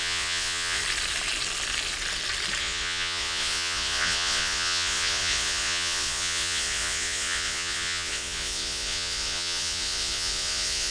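Chicken thighs sizzling in hot rendered fat in a stainless steel pan: a steady frying hiss that carries on after the burner has been switched off.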